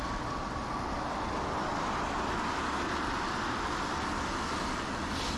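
Steady rush of road noise from a moving ebike on wet pavement: wind on the microphone and tyre hiss, with car traffic around. A brief rise in hiss comes near the end.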